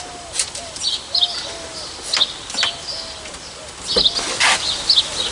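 Birds chirping and calling, a run of short repeated notes with higher chirps over them. Occasional sharp clicks and knocks of the wooden shelf and window frame being handled, the loudest a scraping knock about four and a half seconds in.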